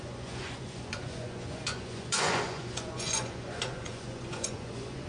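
Metal tools knocking and clinking on a rusted exhaust flange joint as a ball-peen hammer and pry tool work the seized joint apart, a handful of light taps with one louder ringing clank about two seconds in.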